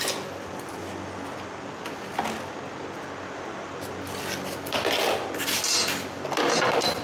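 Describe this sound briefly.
A retractable tape measure and a metal ruler handled on cardboard sheets: a few light metallic clicks.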